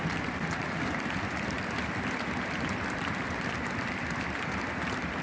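Large stadium crowd applauding steadily, a dense wash of many hands clapping.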